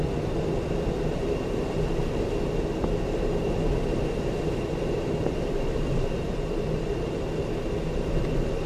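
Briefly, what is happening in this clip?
Steady road noise of a car driving on an expressway: continuous tyre and engine rumble with a faint steady high tone.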